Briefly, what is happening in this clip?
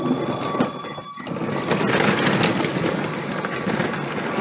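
LEGO Passenger Train 7938 running on plastic track, heard from a camera car riding on the train.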